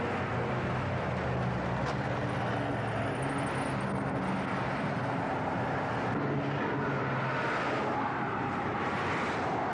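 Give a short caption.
Road traffic: cars driving past on a multi-lane road, a steady mix of engine and tyre noise.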